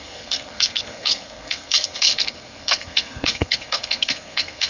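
Computer keyboard being typed on: a run of faint, uneven key clicks.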